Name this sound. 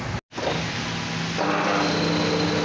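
hammer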